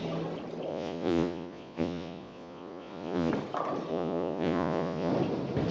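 Bowling alley din: bowling balls rumbling along the lanes, with a string of sharp knocks and crashes from balls and pins, the loudest about a second in and again about three seconds in.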